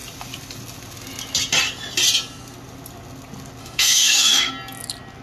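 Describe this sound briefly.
A wire skimmer scraping and clinking against a stainless steel pot as cut potatoes are stirred in boiling water, in several short clattering bursts with a brief metallic ring.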